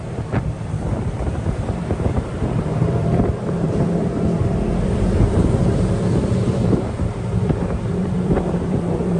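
Open off-road buggy's engine running at a steady pitch while driving, with wind buffeting the microphone and a few short knocks or rattles from the vehicle.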